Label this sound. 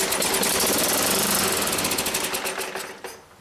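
lawn mower engine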